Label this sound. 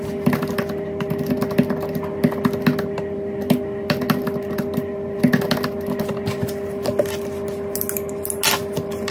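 desk work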